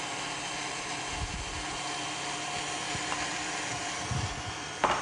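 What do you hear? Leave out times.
KitchenAid Artisan stand mixer running steadily at low speed, its wire whisk beating a cream-cheese batter in a glass bowl.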